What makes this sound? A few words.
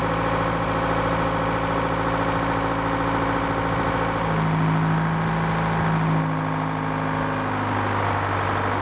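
sawmill engine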